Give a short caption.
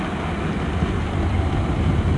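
OO gauge model train, a locomotive with a rake of coaches, running past on the track.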